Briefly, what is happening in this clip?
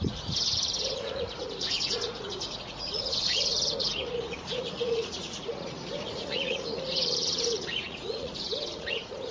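Small finches, redpolls and siskins, twittering in quick clusters of high chirps, over a pigeon cooing in low repeated phrases almost throughout. A few low thumps stand out.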